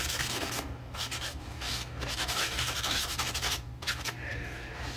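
Paper towel wiping stain onto a small piece of Baltic birch plywood: a faint dry hiss of quick back-and-forth rubbing strokes, stopping briefly about half a second in and again about three and a half seconds in.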